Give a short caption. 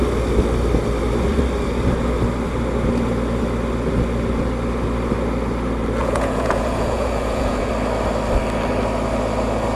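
Motorcycle engine running at road speed under wind and road noise.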